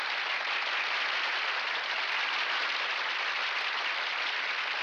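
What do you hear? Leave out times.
A seated audience applauding steadily.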